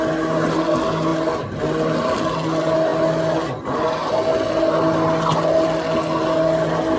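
Electric immersion (stick) blender running in a pot of karhi's yogurt and gram-flour mixture, a steady motor hum. The motor cuts out for a moment twice, about one and a half and three and a half seconds in.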